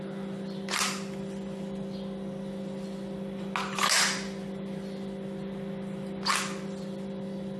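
Sharp plastic clicks from an IMI Defense pistol holster as the gun is drawn and reholstered and the index-finger retention catch releases and snaps back in, four in all with the loudest about four seconds in. A steady low hum runs underneath.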